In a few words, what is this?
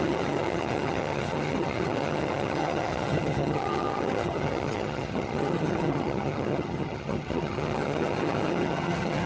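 train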